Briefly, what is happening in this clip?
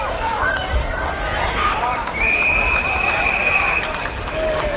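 Footballers shouting calls to one another across an Australian rules football ground.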